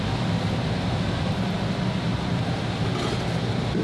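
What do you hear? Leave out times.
Food sizzling as it cooks: a steady hiss over a low hum.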